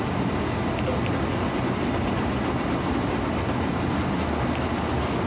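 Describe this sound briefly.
Pencil scratching on paper: a black coloured pencil shading in steady, continuous strokes.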